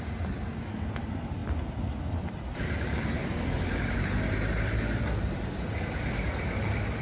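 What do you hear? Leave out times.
Street traffic: vehicles driving past on a city road.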